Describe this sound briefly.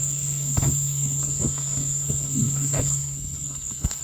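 Insects calling in a steady high-pitched chorus, over a low steady hum, with scattered faint clicks and knocks.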